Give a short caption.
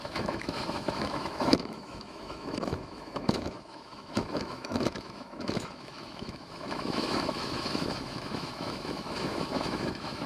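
Dog sled running over a snow trail: a steady rush of the runners on snow.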